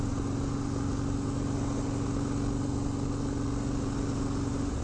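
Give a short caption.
Harley-Davidson Dyna's V-twin engine running at a steady cruise, holding one pitch throughout, with wind and road noise, heard from a microphone mounted on the motorcycle.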